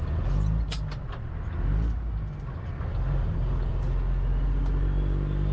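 Cummins ISX diesel engine of a 2008 Kenworth W900L heard from inside the cab as the truck pulls away. The revs rise and fall back a couple of times, then climb steadily near the end, with a few sharp clicks about half a second in.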